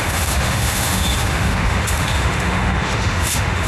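Outdoor ambience with a steady low rumble of wind on the microphone and soft rustling of soil and dry leaves as daikon radishes are pulled by hand. Two faint high chirps come in the middle, and a sharp click about three and a half seconds in.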